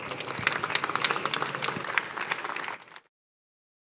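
Audience applauding, a fairly light patter of many hands clapping that cuts off suddenly about three seconds in.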